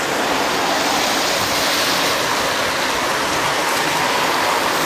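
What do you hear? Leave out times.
Road traffic on a wet street.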